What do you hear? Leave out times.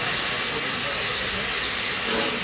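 A 1927 steam locomotive hissing steadily as steam escapes. It is an even, high-pitched hiss with no clear chuffing beats.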